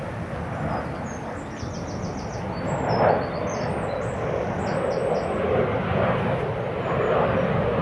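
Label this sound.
ambient noise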